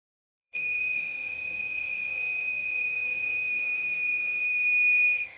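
Steady high-pitched whistle of air being sucked by a vacuum cleaner through a corrugated plastic conduit as string is fed into its open end. About five seconds in, the pitch drops and the whistle goes much quieter.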